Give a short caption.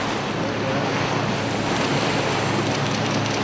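Wind and sea water rushing around a small boat, with the steady low drone of its engine underneath.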